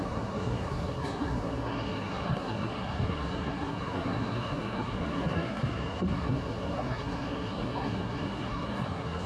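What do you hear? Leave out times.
Interior of a JR Yokohama Line electric commuter train running along the track: a steady rolling rumble of wheels on rail with a steady whine over it, heard from inside the carriage.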